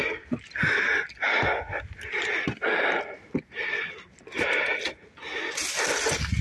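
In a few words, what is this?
breathing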